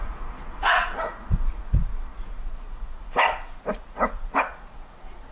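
Small-breed puppy barking: one bark about a second in, then a loud bark about three and a half seconds in followed quickly by three smaller ones.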